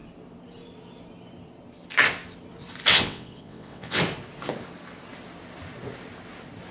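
A portable cot's fabric carry bag being opened and pulled off the folded cot: three short, loud rustling scrapes about a second apart, from about two seconds in, with a smaller one just after. A faint steady hum sits underneath.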